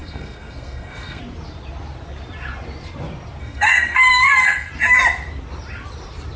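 A rooster crows once, about three and a half seconds in: a loud call of about a second in three parts. Faint taps of a cleaver slicing on a wooden chopping board lie under it.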